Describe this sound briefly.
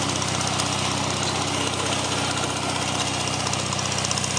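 Wheel Horse 18 hp garden tractor engine running at a steady speed as the tractor drives along.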